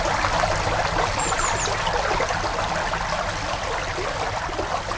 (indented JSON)
{
  "title": "Genappe, Belgique - Ry d'Hez river",
  "date": "2017-04-09 16:40:00",
  "description": "The bucolic Ry d'Hez river, flowing quietly and recorded from a small pedestrian bridge.",
  "latitude": "50.60",
  "longitude": "4.50",
  "altitude": "108",
  "timezone": "Europe/Brussels"
}